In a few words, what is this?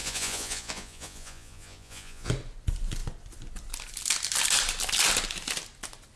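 card pack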